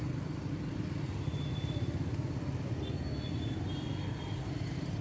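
Road traffic heard from a moving motorcycle: a steady low engine and wind rumble with fast flutter, and other motorcycles and cars passing close by.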